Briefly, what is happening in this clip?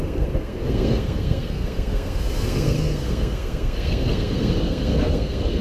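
Wind rumbling over the microphone of a camera riding on a moving e-bike, a steady low rumble that rises and falls, with road traffic alongside.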